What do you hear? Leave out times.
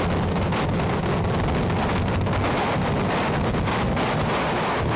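Kerala temple fireworks (vedikkettu): an unbroken barrage of firecrackers and aerial shells, countless bangs merging into one continuous din. It is loud enough to push the recording to its limit throughout.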